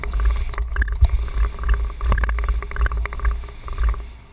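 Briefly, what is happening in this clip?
A downhill mountain bike rolling over a gravel and dirt road, its tyres crunching and the bike rattling and ticking, under a heavy rumble of wind buffeting the helmet camera.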